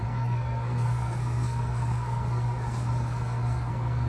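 A steady low hum with a faint constant high tone over it, unchanging throughout.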